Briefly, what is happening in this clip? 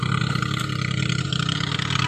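A steady low engine drone runs throughout.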